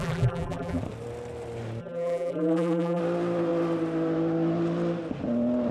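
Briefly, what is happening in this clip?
Rally cars driven hard on a loose gravel stage, one after another, including a Ford Fiesta and a Mk2 Ford Escort. Their engines rev up and drop back through gear changes over the hiss of tyres on gravel, and the sound cuts abruptly from one car to the next several times.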